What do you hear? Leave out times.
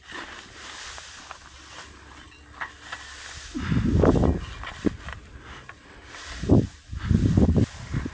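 Dry cut grass rustling and crackling as a pitchfork rakes and lifts it, with several louder low rumbling bursts.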